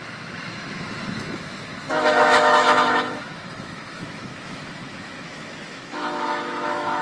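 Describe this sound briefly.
Locomotive air horn sounding three chord blasts.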